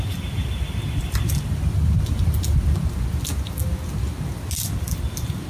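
Duct tape being snipped with small scissors and peeled off a snake: quiet, scattered small clicks and crinkles.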